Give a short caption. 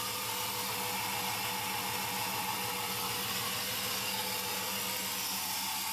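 1999 Dodge Ram's 5.9-litre V8 idling steadily just after a cold start, heard from over the open engine bay. It runs evenly, without a miss.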